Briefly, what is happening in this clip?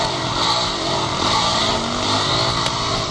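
Dirt bike engine under way.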